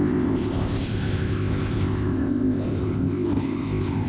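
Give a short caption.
Husqvarna FC four-stroke motocross bike engine revving hard and backing off again and again as it is ridden through the gears.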